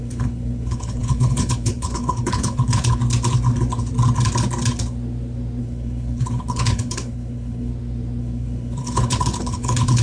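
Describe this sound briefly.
Typing on a computer keyboard.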